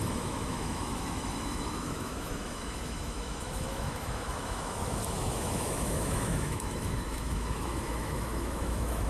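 Road traffic on a city street: cars and a van driving past, a steady rumble of engines and tyres that grows a little louder in the second half.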